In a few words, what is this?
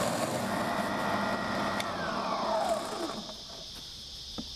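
scarifier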